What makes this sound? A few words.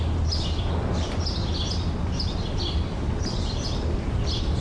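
birds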